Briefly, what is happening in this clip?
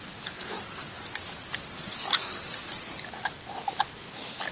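Newfoundland dog nosing and digging at a mole hole in loose soil: irregular snuffles, scuffs and sharp little clicks of earth.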